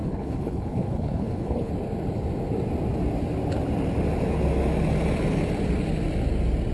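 Wind rumbling on a bike-mounted action camera's microphone as the bicycle rolls along, with a city bus engine running at the curb; its low hum grows louder about two-thirds of the way in as the bike passes the bus.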